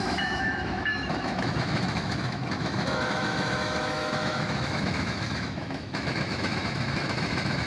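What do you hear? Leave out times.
Diesel freight train approaching and passing close by.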